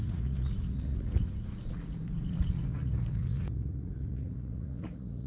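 A steady low hum with a few scattered soft footsteps on stone paving.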